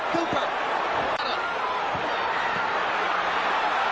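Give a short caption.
Arena crowd shouting and roaring steadily during a close-range boxing exchange, with scattered dull thuds of punches landing.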